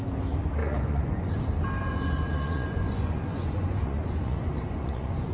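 Outdoor city ambience: a steady low rumble of distant traffic, with small birds chirping faintly. A steady high tone is held for about a second and a half, starting about one and a half seconds in.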